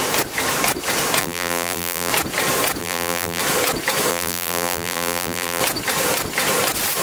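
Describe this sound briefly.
Paper bowl forming machine running at production speed.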